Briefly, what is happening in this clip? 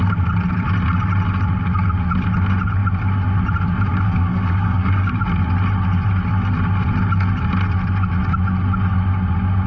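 Off-road vehicle engine running at a steady speed, a constant unbroken drone with no change in pitch.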